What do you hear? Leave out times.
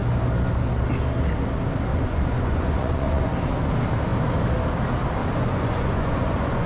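Road traffic: a steady low rumble of motor vehicles running, with no break.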